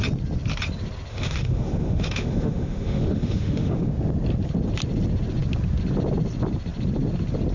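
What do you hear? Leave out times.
American bison herd running in a stampede.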